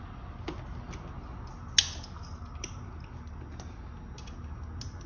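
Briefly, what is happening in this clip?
Scattered light metallic clicks and taps of a small hand wrench with a T30 Torx bit working on motorcycle fairing bolts.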